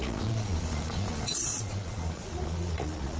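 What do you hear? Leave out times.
Metal cookware clinking: a fork and the pan lid knocking against a stainless pan.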